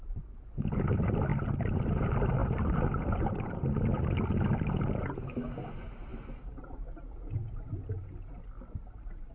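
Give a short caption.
Scuba diver breathing through a regulator underwater.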